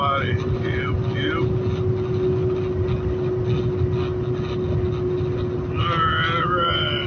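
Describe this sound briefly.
Semi-truck cab at highway speed: a steady low rumble of engine and road noise.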